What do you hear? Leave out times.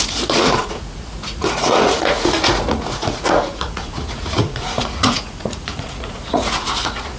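Kraft paperboard takeaway box being unwrapped by hand: stiff paper flaps pried up and folded open, with irregular rustling and crackling.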